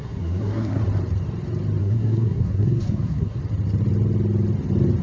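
Motorcycle engine running while riding in traffic, over road and wind noise; its note shifts a few times and rises a little near the end.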